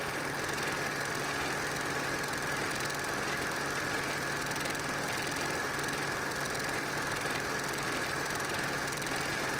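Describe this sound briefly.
8mm film projector running steadily: a constant mechanical whir with a low hum.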